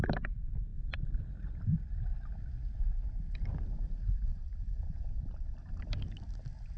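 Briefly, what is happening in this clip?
Underwater water noise heard through a submerged camera: a steady low rumble and gurgling of water moving past as a freediver swims. Many irregular clicks and knocks run through it.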